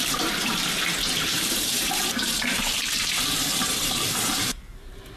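Bathroom tap running into a sink with a steady rush, turned on just after the start and shut off abruptly about a second before the end.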